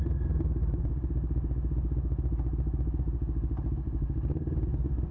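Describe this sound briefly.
CFMoto 400NK motorcycle's parallel-twin engine running under way, heard close up with heavy rumble on the microphone. Much of the time it runs low and slow in traffic.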